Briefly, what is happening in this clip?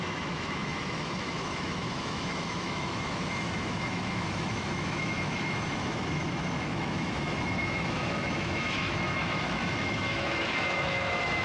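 Airbus A310 twin jet engines at takeoff thrust as the airliner rolls down the runway and lifts off.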